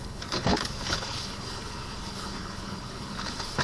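Pontiac Sunfire's four-cylinder engine idling steadily, heard from inside the cabin. Two sharp knocks break in, one under a second in and a fainter one near the end.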